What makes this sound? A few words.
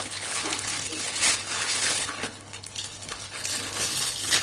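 plastic wrap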